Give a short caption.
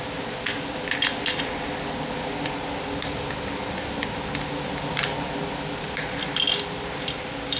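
Plastic pieces of a custom shape-modded 3x3x2 domino twisty puzzle clicking irregularly as its layers are turned by hand.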